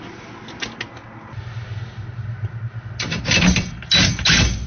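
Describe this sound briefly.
A DeWalt cordless impact driver, run in short trigger bursts as it drives screws, with the clicks and clatter of screws and parts being handled.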